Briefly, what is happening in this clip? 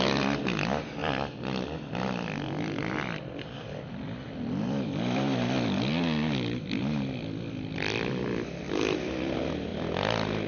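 Racing quad's engine, heard from a camera mounted on the machine, revving up and down again and again, with frequent knocks and rattles.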